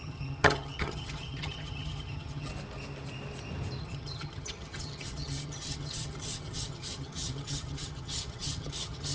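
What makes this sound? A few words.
spray bottle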